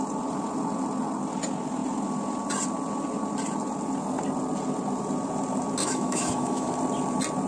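Electric wet grinder running steadily, its rollers grinding soaked urad dal into batter: a steady hum with a faint higher whine, and a few light clicks.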